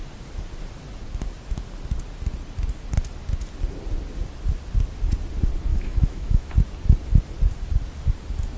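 Soft, irregular low thumps of hands moving right up against a microphone in ASMR face-caressing gestures, growing more frequent about halfway through, with a few faint clicks.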